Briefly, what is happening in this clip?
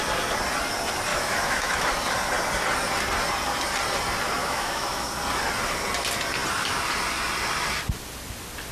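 Handheld torch burning with a steady hiss.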